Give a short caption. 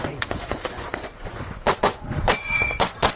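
Handgun fire at close range: dozens of sharp pistol shots in quick succession, many in rapid pairs of two shots on each target.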